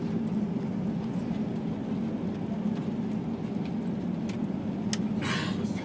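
Steady rumble of an Airbus A320 heard from the cabin during the landing roll-out: engine noise mixed with the wheels running on the runway, with a faint steady hum. A few light clicks and a short noisy burst come about four and a half to five and a half seconds in.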